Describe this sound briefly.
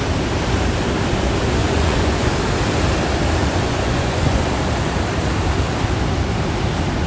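Steady rushing roar of large ocean surf breaking, an even noise with no let-up.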